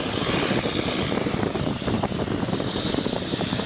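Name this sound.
turboprop plane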